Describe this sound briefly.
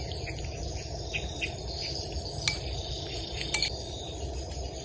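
Outdoor ambience: a steady insect drone with a few short bird chirps.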